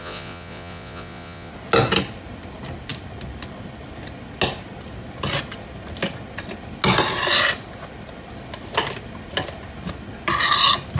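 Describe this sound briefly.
Scattered light knocks and clinks of utensils against a glass mixing bowl.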